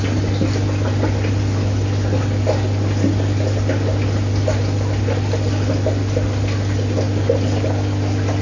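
Steady low hum of aquarium equipment running, with faint scattered ticks and drips of water over it.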